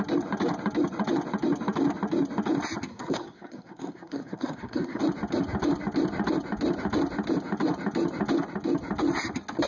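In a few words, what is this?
stationary engine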